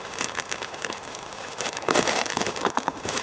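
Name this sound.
footsteps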